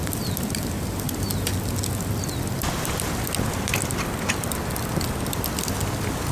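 Wood campfire of burning logs crackling, with irregular sharp pops, the loudest about three and a half seconds in.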